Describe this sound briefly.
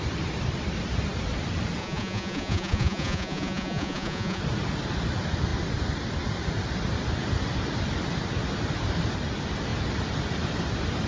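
Loud, steady rushing of a massive surge of muddy floodwater churning down a rocky mountain gorge.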